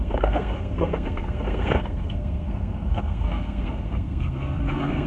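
Paper takeout bag rustling and crinkling in short bursts as food is handled, over a steady low rumble of background noise.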